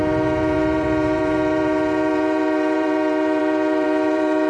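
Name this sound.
train horn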